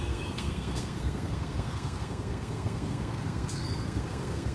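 Slow two-wheeler traffic: scooter and motorbike engines running at low speed in a dense, steady low rumble, with a few faint clicks.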